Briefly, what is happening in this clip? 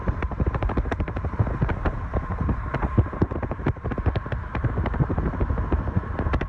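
Wind and road noise of a fast-moving vehicle buffeting a phone microphone: a heavy rumble with dense crackling pops and a faint steady whine.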